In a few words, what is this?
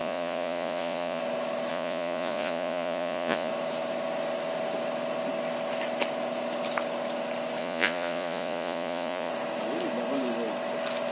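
clapping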